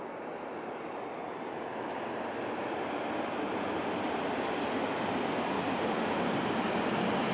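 A Tohoku Shinkansen bullet train running at speed on an elevated viaduct, a steady rushing noise that grows steadily louder as it approaches.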